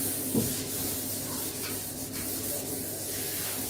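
A board duster rubbing back and forth across a whiteboard, wiping off blue marker writing, as a steady scrubbing hiss.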